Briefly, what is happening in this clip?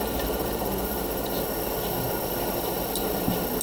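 Hands handling drawing paper and small tools on a tabletop.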